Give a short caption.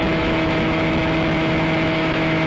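Electric motor and propeller of a Bixler 2 RC plane running at a steady speed in flight, a constant drone under heavy hiss, loud and distorted as picked up by the onboard FPV audio.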